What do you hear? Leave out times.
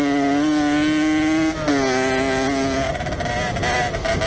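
Jawa 50 enduro motorcycle's small two-stroke single-cylinder engine running hard under load. The revs climb.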